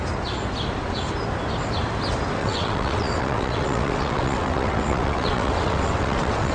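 Outdoor ambience: small birds chirping in short repeated notes over a steady background hiss.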